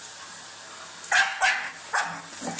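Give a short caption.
Dog barking and yapping repeatedly in quick runs at a running vacuum cleaner, over the vacuum's steady hum.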